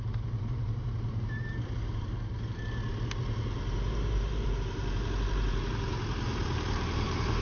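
Delivery van's engine running as it pulls through the intersection and passes close by: a steady low rumble, with the engine and tyre noise growing louder over the second half.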